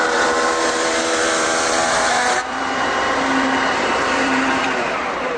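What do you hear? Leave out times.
Shaper cutting a molding profile along the edge of a board, a loud steady machine whine.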